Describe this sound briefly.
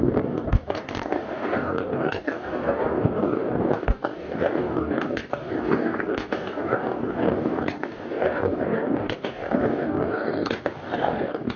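Fireworks going off all over the city at once: a continuous din of distant bursts and crackling.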